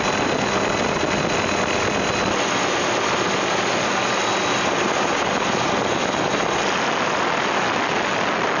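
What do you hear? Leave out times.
Helicopter cabin noise.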